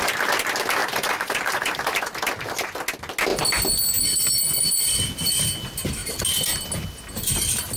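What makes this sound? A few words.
applause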